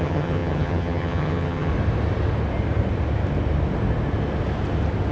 Atmosphere mid tunnel under Southwark Bridge, Queen Street Place, London, UK - Midtunnel under Southwark Bridge, atmosphere, 2 joggers
Utterly constant sonic atmosphere of the foot tunnel under Southwark Bridge. There are some nice historic pictures of the bridge and the area in tiles on the walls. The distant bleeps are from the City of London waste site nearby. Two lunchtime joggers and a woman with a dog pass during the recording.